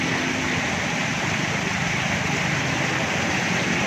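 Steady rush of flowing creek water, an even hiss with no distinct splashes.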